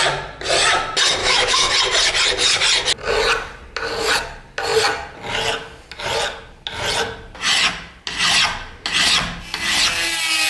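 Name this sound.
file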